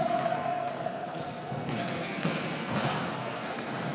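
Soccer balls being kicked and bouncing on a gym's hardwood floor: irregular sharp knocks and thuds, with the ring of a large hall.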